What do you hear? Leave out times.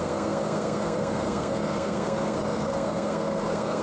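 Steam locomotive C11 325 and the coupled diesel locomotive running at the platform: a steady mechanical hum with a constant tone and hiss.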